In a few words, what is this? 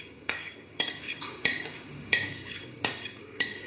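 spoon on glass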